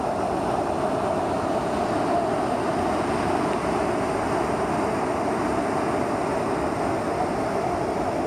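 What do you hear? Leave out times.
Mountain stream rushing over rocks and small rapids: a steady, even rush of water.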